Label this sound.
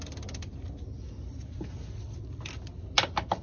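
ratchet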